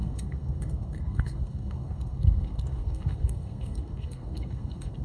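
A cat chewing wet food from a plate, making soft, irregular chewing clicks over a steady low rumble.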